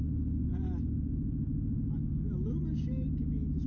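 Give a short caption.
Inside the cabin of an early-2000s Honda Civic driving on a road: the engine and the tyres on the road make a steady, loud drone.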